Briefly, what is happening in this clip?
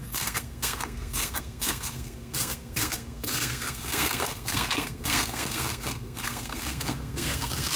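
Hands pressing and kneading glossy slime, making quick wet clicks, pops and squelches.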